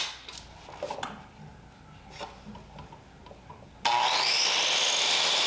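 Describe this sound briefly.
A few light clicks and knocks.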